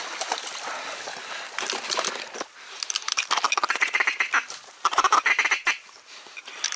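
Ducks quacking in two loud bursts of rapid calls about halfway through, after a few seconds of faint rustle.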